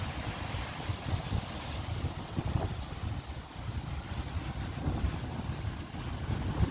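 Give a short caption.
Sea surf breaking and washing over rocks along the shore, with wind buffeting the microphone in gusts.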